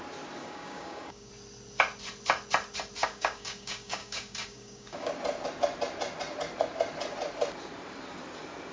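Chef's knife mincing garlic and green onion on a wooden cutting board: a run of sharp chopping taps, about five a second, then a second, faster run of lighter taps.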